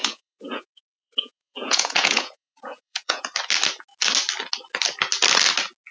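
Plastic snack bag crinkling and crackling as it is handled, in several irregular bursts, the loudest about five and a half seconds in.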